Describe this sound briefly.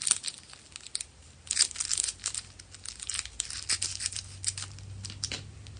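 Thin clear plastic wrapping crinkling and tearing as it is snipped with scissors and peeled off small pink sticks, in many irregular sharp crackles.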